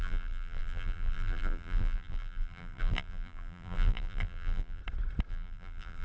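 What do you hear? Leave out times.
Mountain bike descending a rough dirt trail at speed: wind buffeting the camera's microphone, with frequent irregular rattles and knocks from the bike over bumps and roots, and a steady high buzz throughout.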